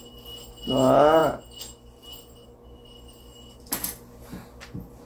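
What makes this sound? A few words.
vocal call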